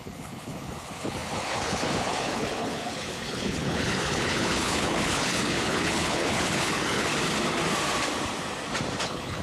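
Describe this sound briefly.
An EF66 electric locomotive hauling a long container freight train passes at speed.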